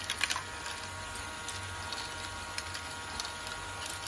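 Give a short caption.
Lego Great Ball Contraption modules running: small plastic balls clattering and rolling through Lego Technic lifts and chutes in a steady rattle of clicks.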